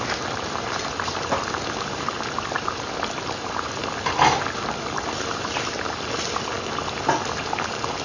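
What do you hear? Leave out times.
Chicken and bottle gourd curry simmering in a nonstick pan.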